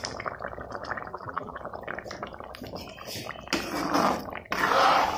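Curry gravy bubbling and crackling at a simmer in a non-stick wok, with two louder swishes about three and a half and four and a half seconds in as a plastic spatula stirs through it.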